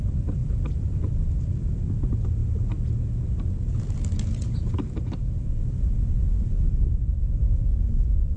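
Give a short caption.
Steady low wind rumble on a ground-level action camera's microphone.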